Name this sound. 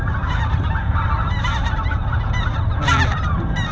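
geese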